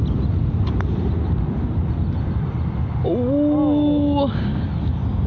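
Wind rumbling on the microphone, with a faint click about half a second in as a putter strikes a golf ball. Near the middle a woman's voice gives one drawn-out, wavering exclamation.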